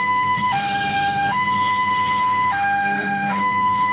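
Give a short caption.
Vehicle sirens.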